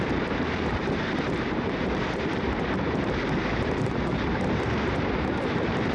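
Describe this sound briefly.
Fireworks going off in quick succession, the bangs and crackles of many shells running together into a steady rumble.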